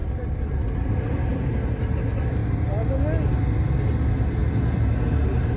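Low, steady rumble of army pickup trucks driving in a convoy, heard from close by, with a few voices calling out about halfway through.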